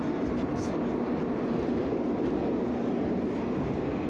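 Metro train running through the tunnel, heard from inside the passenger car: a loud, steady rumble of wheels on rails and running gear.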